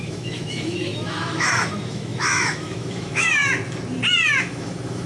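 A crow cawing four times at under a second's spacing, the last two caws louder, over a faint steady background hum.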